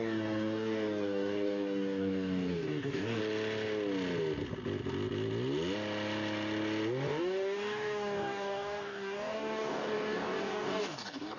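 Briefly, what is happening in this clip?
Turbocharged Yamaha Nytro snowmobile's four-stroke three-cylinder engine revving hard through a series of rising and falling pulls.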